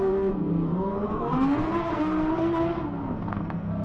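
Car engine revving hard: its pitch drops, climbs and holds for a second or so, then falls off about three seconds in.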